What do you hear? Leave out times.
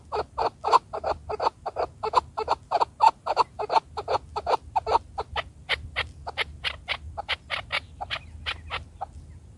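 Chukar partridge calling.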